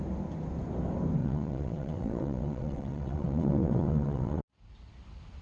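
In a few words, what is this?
ambience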